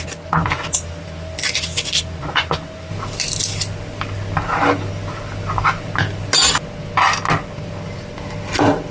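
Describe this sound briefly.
Chef's knife cutting bitter melon on a plastic cutting board: irregularly spaced knocks of the blade on the board.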